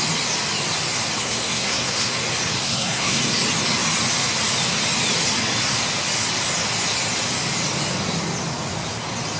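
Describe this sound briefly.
Massed chattering of a large flock of common starlings gathering to roost.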